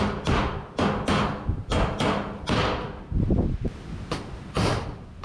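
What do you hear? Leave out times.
Hammer driving nails, likely into corrugated tin wall sheeting.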